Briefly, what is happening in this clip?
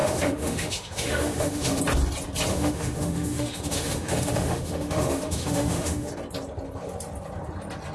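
Kitchen tap running into a sink.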